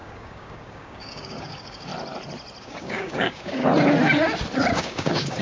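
Wolf pups making short yelps and small growls as they play, starting about three seconds in after a quiet opening.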